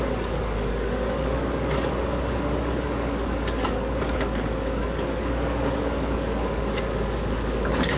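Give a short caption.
Caterpillar hydraulic excavator's diesel engine running, its pitch dipping and recovering as the hydraulics take load while the machine swings and moves. A few sharp knocks sound over the engine.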